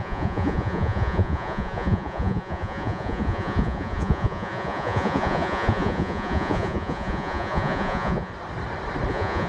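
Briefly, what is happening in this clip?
Express train passenger coach running on the rails: a steady rumble of wheels with clickety-clack.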